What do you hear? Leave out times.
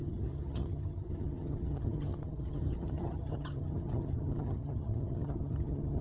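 Long-distance coach's diesel engine running while the bus is under way, a heavy low drone whose pitch slowly rises and falls several times as engine speed changes.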